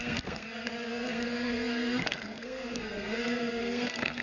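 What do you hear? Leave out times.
A motocross motorcycle engine running hard under load, heard from on the bike itself. Its steady pitch dips and climbs again now and then with the throttle.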